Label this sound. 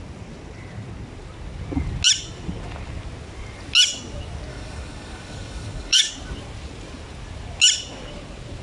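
lapwing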